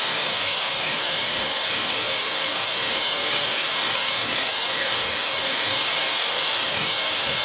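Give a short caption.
Shop dust-extraction vacuum running steadily, drawing air through a hose-connected hand sanding block: a constant hiss with a steady high whine.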